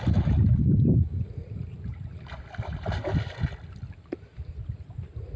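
A hooked fish splashing and thrashing at the water's surface as it is played on a pole rod. It is loudest in the first second, then fainter.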